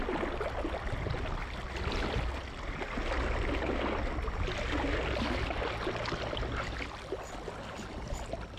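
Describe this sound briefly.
Water splashing and sloshing in uneven bursts.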